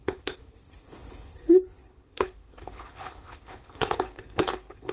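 Crisp crunching and snapping of a thin chocolate decoration being bitten and chewed close to the microphone, in irregular cracks, the loudest a little under two seconds in and a cluster about four seconds in.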